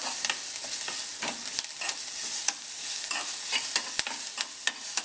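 Sliced onions, green chilli and whole black peppercorns sizzling in oil in a metal kadai while a metal spatula stirs and scrapes them, with frequent sharp clicks of metal on the pan over a steady hiss.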